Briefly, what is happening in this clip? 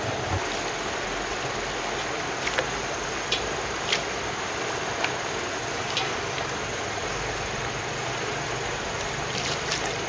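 Steady outdoor water noise, like a flowing stream, under a constant high-pitched whine.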